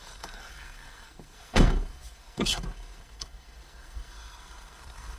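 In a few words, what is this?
knock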